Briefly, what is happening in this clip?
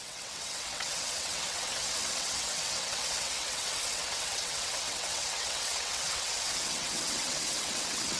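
Water rushing out through a dam's open spillway gates into turbulent river water.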